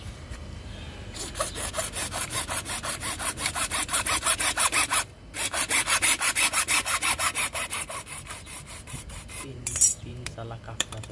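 A hacksaw blade sawing through PVC pipe by hand in quick, even strokes, with a brief pause about five seconds in before the sawing resumes and then tapers off. A single sharp click comes near the end.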